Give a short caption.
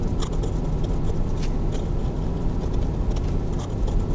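Jinhao X850 fountain pen's fine steel nib scratching softly across notepad paper as lines are written in cursive, with scattered small ticks as the nib lifts and touches down. A faint steady hum sits underneath.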